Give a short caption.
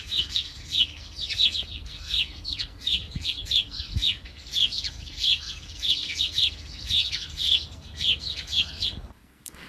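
Songbirds singing.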